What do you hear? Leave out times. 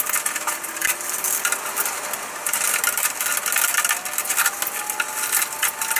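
Bundles of electrical cables being handled and pulled through a hole in a wooden bench: irregular rustling, scraping and light clicking of the plastic-sheathed wires.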